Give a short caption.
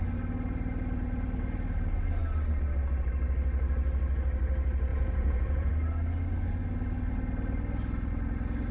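Can-Am ATV engine running at low speed as it is ridden down a rocky trail, its pitch rising and falling gently with the throttle over a steady low rumble.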